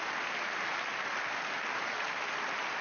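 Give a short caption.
Members of parliament applauding.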